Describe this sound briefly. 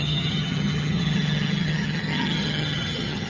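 Slow, stop-and-go city traffic heard from inside a car: a steady low rumble of engines and tyres.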